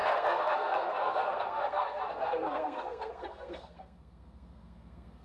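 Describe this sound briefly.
Laughter.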